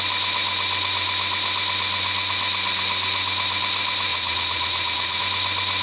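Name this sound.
belt grinder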